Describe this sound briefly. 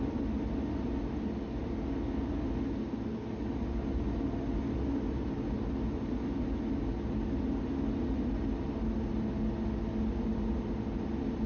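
Inside a coach bus cruising at highway speed: a steady engine and drivetrain drone with several held tones over a low road rumble.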